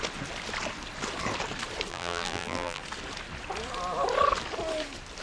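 Seal pup snuffling and nosing right against the camera, giving close clicks and rustles. About three and a half seconds in comes a short, louder warbling animal call.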